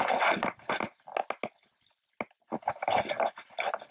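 Handling noise from a Shimano Stratic 1000 spinning reel being cranked and the rod worked while fighting a hooked trout: irregular clicks and scrapes that drop out for about a second in the middle.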